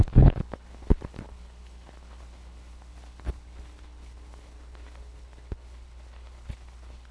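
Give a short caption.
Old film soundtrack between commercials.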